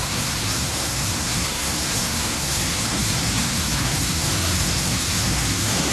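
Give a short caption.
Ryko Pulse touch-free car wash gantry spraying a car: a steady hiss of water and foam jets hitting the car and floor.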